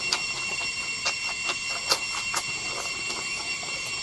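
Close-up chewing of crunchy bamboo shoot: irregular wet crunches and mouth clicks, the sharpest about two seconds in, over a steady high whine in the background.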